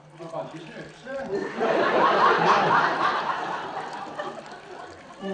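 Theatre audience laughing, a burst that swells about one and a half seconds in and dies away over the next couple of seconds, between short bits of the actors' speech.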